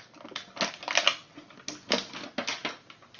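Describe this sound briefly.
Clear plastic toy packaging crinkling as it is handled.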